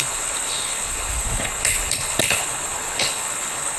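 Rotary range selector switch of an analog multitester clicking through its detents as it is set to the ×10 ohms range: four sharp, separate clicks in the second half, over light handling rustle.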